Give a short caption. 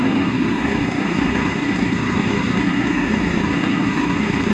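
Einhell TC-IG 2000 four-stroke inverter generator being pull-started on choke.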